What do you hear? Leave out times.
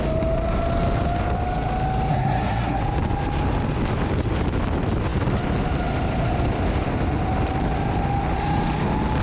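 Go-kart engine running hard on track, its pitch slowly falling and rising again several times as the kart brakes into corners and accelerates out of them, over a steady low rumble.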